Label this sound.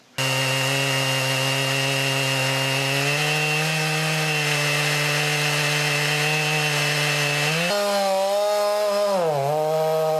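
chainsaw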